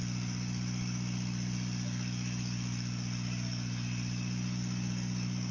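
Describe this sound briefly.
A motor running steadily at constant speed, giving an unchanging low hum.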